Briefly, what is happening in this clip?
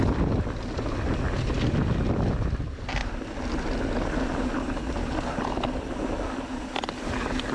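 Mountain bike running down a loose, rocky dirt trail: steady wind noise on the camera's microphone over the crunch of tyres on gravel, with scattered sharp clicks and knocks from the bike over bumps.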